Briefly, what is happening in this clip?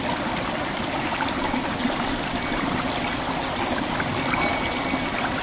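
River water flowing and trickling steadily, with a faint bell tone ringing now and then.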